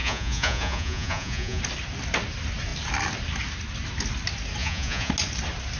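Irregular light ticks and taps, with one sharp click a little past the middle.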